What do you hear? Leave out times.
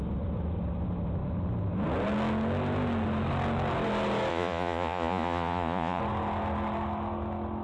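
Drag-racing car's engine rumbling at the line.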